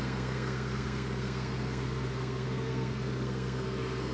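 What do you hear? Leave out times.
City street traffic.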